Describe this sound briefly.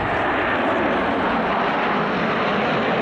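Six Su-35S fighter jets flying over in close formation, their twin turbofan engines making a loud, steady jet noise.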